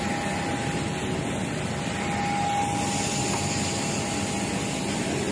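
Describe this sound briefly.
Steady jet aircraft noise on an airport apron: a continuous rush with a high thin whine and a lower hum.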